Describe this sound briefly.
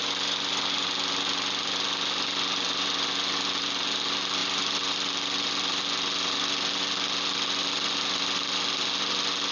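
Weed Eater push mower's Briggs & Stratton single-cylinder engine running steadily.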